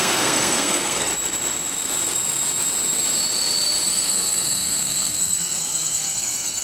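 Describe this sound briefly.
A long freight train of open coal wagons rolling past, with a steady loud rumble and clatter of wheels on rail.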